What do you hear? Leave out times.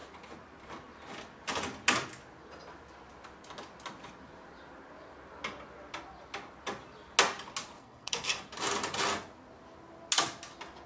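Hand screwdriver working screws out of a Metz flat-screen TV's sheet-metal chassis: irregular clicks, short scrapes and knocks of metal on metal, in clusters with quiet gaps between.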